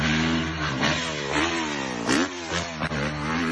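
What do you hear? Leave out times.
Dirt bike engines revving hard, the pitch climbing and dropping again and again as the riders open the throttle and shift gears.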